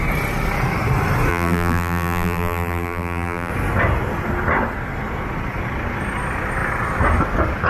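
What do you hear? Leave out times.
City street traffic.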